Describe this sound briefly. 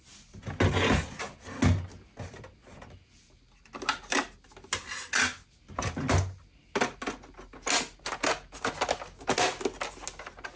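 Irregular clicks, taps and knocks of objects being handled on a hard surface. They come in clusters.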